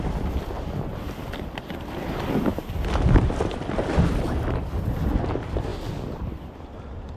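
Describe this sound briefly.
Wind buffeting the microphone in gusts over the steady rush of a small creek.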